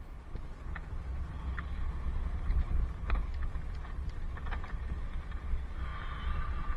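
Wind rumbling on a helmet-camera microphone during a bicycle ride, with scattered sharp clicks and rattles. About five and a half seconds in comes a brief higher sound with several tones together.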